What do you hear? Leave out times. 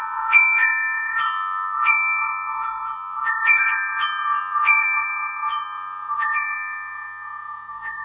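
Wind chimes ringing, struck at irregular moments, each strike leaving several clear pitches that ring on and fade slowly.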